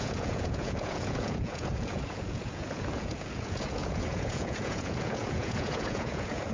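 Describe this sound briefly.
Mountain bike riding fast down a rough singletrack: a steady rush of noise with frequent knocks and rattles from the bike over the rough ground.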